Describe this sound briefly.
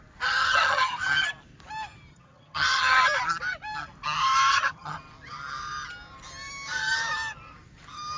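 A flock of white domestic geese honking.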